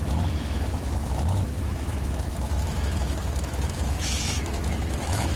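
Vehicle engines running with a steady low rumble, and a short hiss about four seconds in.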